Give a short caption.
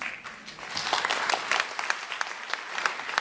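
Audience clapping.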